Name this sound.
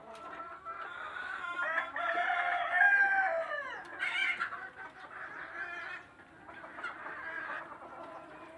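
chickens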